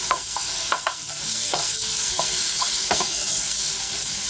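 Sliced onion, curry leaves and spices sizzling in oil in a pan as a spatula stirs them, with scattered sharp taps and scrapes of the spatula against the pan.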